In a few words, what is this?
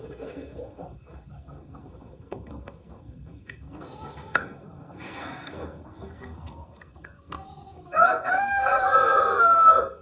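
rooster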